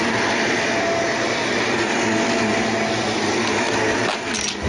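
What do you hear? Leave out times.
Shark upright vacuum cleaner running steadily over carpet, its motor humming with a few held tones.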